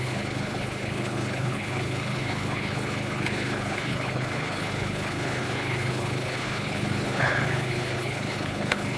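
A steady low mechanical hum, like a motor running, with a couple of faint clicks.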